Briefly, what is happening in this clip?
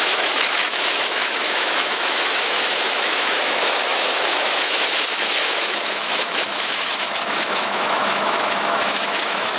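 FPV racing quadcopter diving, its propellers and the rushing air making a steady, dense, crackling hiss on the onboard camera's microphone.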